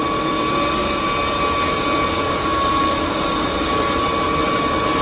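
Electric potter's wheel spinning at a steady speed: an even hiss with a thin, steady high whine.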